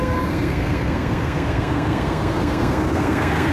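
Steady road traffic noise from passing cars and vans, growing slightly louder toward the end.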